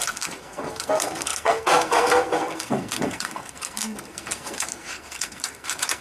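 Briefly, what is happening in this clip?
Rubik's Cube being turned rapidly with one hand in a timed speedsolve.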